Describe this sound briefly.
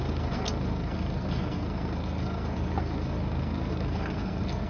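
Steady low hum inside a car cabin, with scattered small clicks and rustles of someone handling food and chewing.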